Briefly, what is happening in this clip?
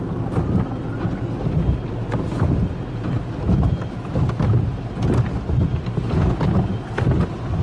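Automatic car wash heard from inside a car's cabin: a steady rush of spray and foam on the body and windshield.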